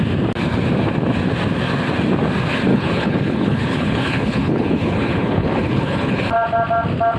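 Traffic and road noise with wind buffeting the microphone. About six and a half seconds in, a vehicle horn sounds two short blasts, and just before the end a siren starts wailing quickly up and down.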